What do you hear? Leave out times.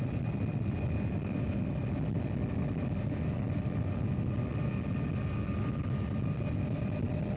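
Helicopter in steady flight heard from inside the cabin: a loud, even rumble of engine and rotor with several constant high-pitched whines above it.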